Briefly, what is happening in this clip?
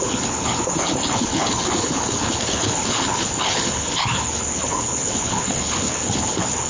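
A steady high-pitched chorus of crickets, with scattered soft thumps and rustles of two dogs galloping and wrestling on grass.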